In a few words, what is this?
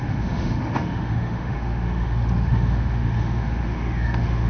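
diesel train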